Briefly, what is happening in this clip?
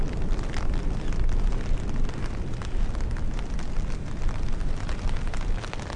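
Steady rain, with many separate drops ticking close by, over a constant low rumble.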